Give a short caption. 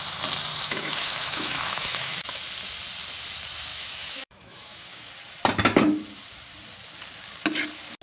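Diced onion and sliced bologna sizzling in oil in a metal wok, with a spoon and spatula clinking and scraping against the pan as they are stirred. The first stretch has many sharp clinks.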